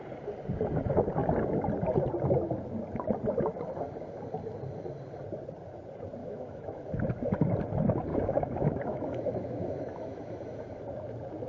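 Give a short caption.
Scuba exhalation bubbles rushing past an underwater camera housing.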